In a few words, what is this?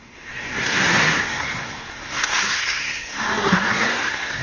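sea waves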